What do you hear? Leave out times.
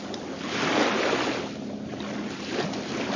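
Damp feeder groundbait being mixed and kneaded by hand in a bucket.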